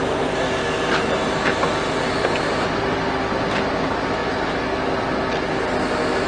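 Liebherr LTM 1750-9.1 mobile crane's diesel engine running steadily, a constant hum with a few faint ticks over it.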